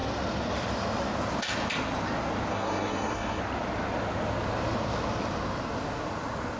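Steady street traffic noise as a car drives past, with two sharp clicks in quick succession a little over a second in.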